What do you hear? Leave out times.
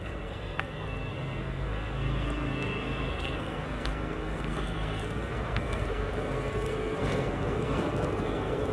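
Hand mixing rice and curry on a steel plate.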